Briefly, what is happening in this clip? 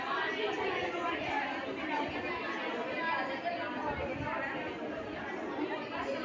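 Indistinct chatter of many people talking at once, steady with no pauses.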